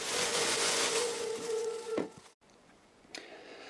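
Thin plastic bag crinkling and rustling as it is handled, with a faint steady tone underneath, for about two seconds; then the sound cuts off suddenly and gives way to quiet room tone with a single click.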